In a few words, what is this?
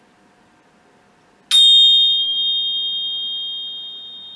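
tingsha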